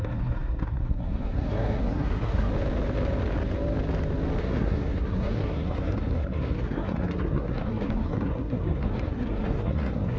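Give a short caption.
Polaris RZR side-by-side engine running hard, heard from inside the open cab.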